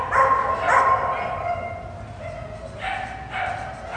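A dog barking repeatedly and high-pitched while running an agility course: two loud barks about half a second apart in the first second, then three fainter barks spaced about half a second apart near the end.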